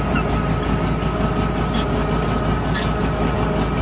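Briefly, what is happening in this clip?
Engine of a heavy machine running steadily under way, heard from its open cab, with faint clanks and rattles of the machine.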